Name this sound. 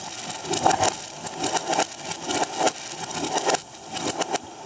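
fireworks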